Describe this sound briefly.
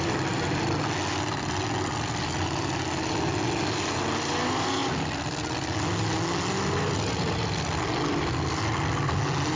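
Several eight-cylinder demolition-derby cars running, their engines revving up and down as they accelerate and ram each other.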